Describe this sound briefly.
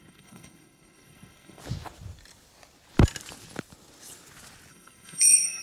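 Intermittent handling of ratchet straps and their metal hardware.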